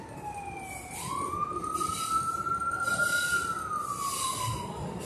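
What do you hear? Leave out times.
R62A subway car running along the track with a steady low rumble.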